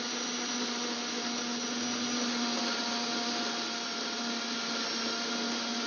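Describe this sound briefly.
Electric mixer grinder with a steel jar running at full speed, grinding boiled tomatoes, garlic and red chillies with salt into a chutney.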